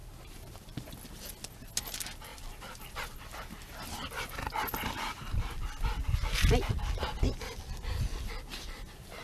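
Golden retriever panting close to the microphone. In the second half, loud low rumbling and bumps as the dog's fur rubs against the camera.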